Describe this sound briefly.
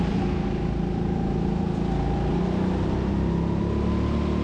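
Racing kart running at speed on an indoor track, its motor held steady with small rises and falls in pitch. Brief high tyre squeals come a few times.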